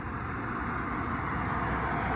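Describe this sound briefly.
Distant motor noise.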